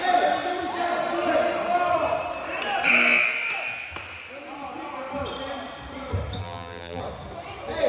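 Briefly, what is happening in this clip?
Basketball bouncing on a hardwood gym floor, mixed with indistinct shouts and chatter from players and spectators, echoing in a large gym.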